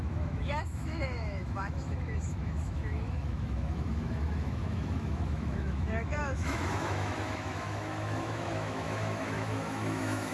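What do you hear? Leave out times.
Two drag-racing cars' engines rumbling at the starting line.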